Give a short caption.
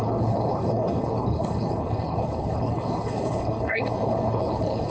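Steady low outdoor background rumble with a faint steady hum.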